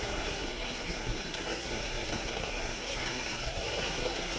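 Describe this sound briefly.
Dog sled moving along a packed snow trail behind a husky team: a steady rushing noise of the runners sliding over snow, with wind on the microphone.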